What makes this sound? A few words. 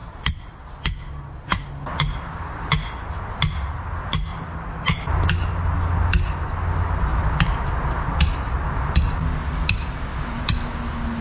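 hammer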